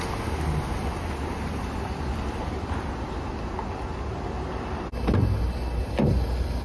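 A steady low rumble, then two sharp thumps a little under a second apart near the end.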